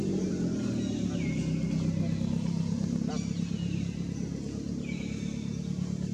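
A steady low engine hum, like a motor vehicle running nearby, with a high falling call heard about three times over it.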